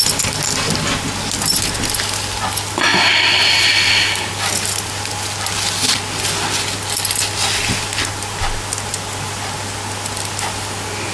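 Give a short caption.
Small metal clicks and jingles of a key ring and snap-hook clasp being handled.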